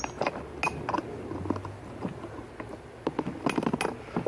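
Handling noise: irregular light clicks and knocks as the phone filming is shifted and twisted, over a faint low hum.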